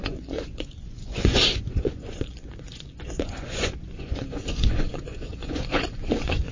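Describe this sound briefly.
Close-miked eating.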